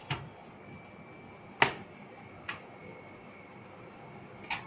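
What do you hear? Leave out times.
Sharp clicks and light metallic knocks from hands handling the sheet-metal drive cage of an open PC tower case.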